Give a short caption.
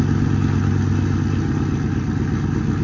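A 2006 GMC Sierra's 5.3-litre V8, fitted with long-tube headers, just started and running with a loud exhaust.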